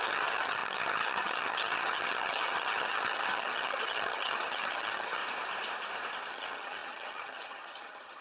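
Audience applauding, many hands clapping densely together, slowly dying away over the last few seconds.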